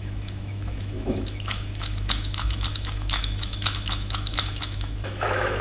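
Small hard-plastic Kinder Joy toy pieces clicking and tapping as the figure and its stand are handled and fitted together, a quick run of light clicks. A soft rustle starts near the end.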